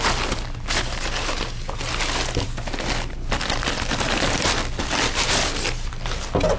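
Protective packaging wrap crinkling and rustling as it is pulled off a soundbar, with the loudest crinkles about five seconds in.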